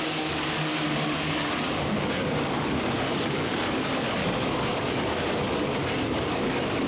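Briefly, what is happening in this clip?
Freight train of container flatcars passing close by at speed: a loud, steady rumble of wheels on rail with the clatter of wheels crossing rail joints.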